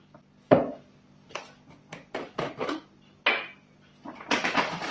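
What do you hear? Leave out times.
Rustling and knocks from handling a drink-mix pouch and bottle.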